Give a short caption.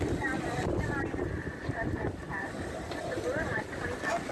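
Strong gusting wind buffeting the microphone on a sailboat running before the wind, a low rumble that swells and eases with the gusts, over the rush of breaking waves and wake past the hull.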